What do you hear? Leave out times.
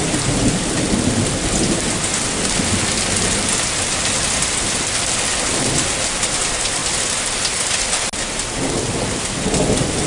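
Steady rain hissing.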